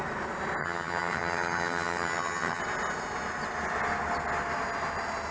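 Steady rushing wind noise on the microphone, with the faint whine of a distant RC model airplane's motor gliding slowly in pitch.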